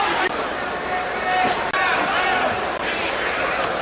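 Boxing-arena crowd noise: a steady murmur of many spectators' voices, with a few voices briefly standing out.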